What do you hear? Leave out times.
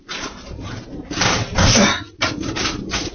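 Irregular rustling and crinkling as a blackout shade and its adhesive tape are handled, in a run of short scratchy bursts.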